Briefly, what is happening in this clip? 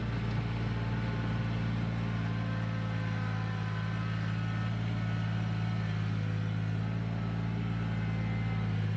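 Kubota BX23S compact tractor's three-cylinder diesel engine running at a steady pace, a constant low drone.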